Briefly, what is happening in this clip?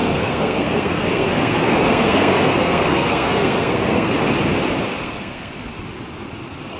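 Ocean water noise: a rushing wash, like surf, that swells and fades slowly.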